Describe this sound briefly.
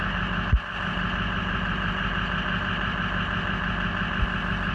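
A 2004 Ford F-550's 6.0-litre Power Stroke V8 turbo-diesel idling steadily, heard from inside the cab.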